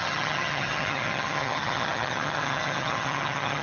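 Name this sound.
truck engine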